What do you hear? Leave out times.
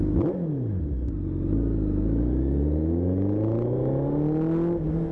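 Suzuki Hayabusa's inline-four engine under way.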